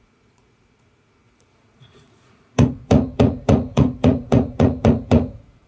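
A mallet striking the top of a metal leather stamping tool held on a piece of leather, pressing a design into it: a quick, even run of ten sharp knocks, about four a second, each with a brief ring. A few faint clicks come before, as the stamp is set in place.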